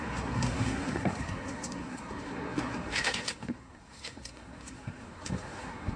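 Steady outdoor traffic hum, then a clatter of knocks about three seconds in as lurchers clamber into a car's back seat, followed by quieter scuffling of paws on the seat and a sharp knock near the end.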